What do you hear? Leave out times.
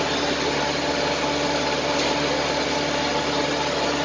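Airport apron bus running steadily as it drives, heard from inside the passenger cabin: an even engine hum with a few held tones over a noisy background.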